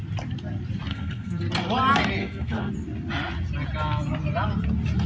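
Voices talking in short bursts over a steady low rumble, like an idling vehicle or background traffic.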